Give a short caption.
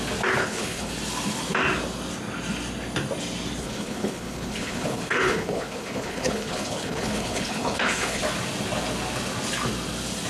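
Kitchen clatter: several sharp, irregularly spaced clinks and knocks of utensils against pots and dishes, over a steady low hiss.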